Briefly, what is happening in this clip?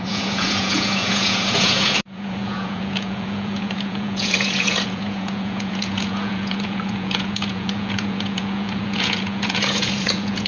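Liquid poured in several short spells into a pot of raw rice: coconut milk and blended pandan-leaf water filling a rice-cooker inner pot. A steady low hum runs underneath.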